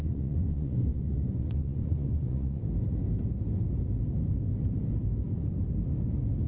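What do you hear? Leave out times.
Airbus A321neo cabin noise at a window seat during the climb after takeoff: a steady low rumble of the jet engines and airflow, with faint steady tones above it.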